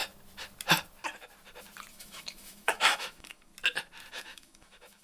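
A person panting: separate heavy breaths, some quick and some spaced a second or more apart, growing fainter toward the end.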